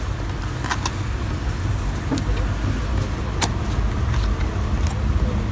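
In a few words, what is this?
cardboard box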